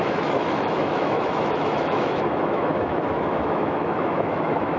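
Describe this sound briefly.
Vintage passenger coach rolling along the track, heard from its open window: a steady running noise of wheels on rails.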